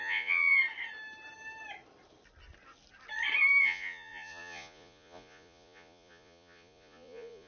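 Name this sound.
rooster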